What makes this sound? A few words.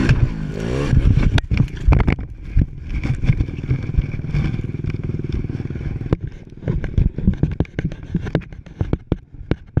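dirt bike crash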